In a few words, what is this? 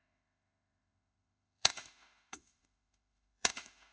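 suppressed gunshot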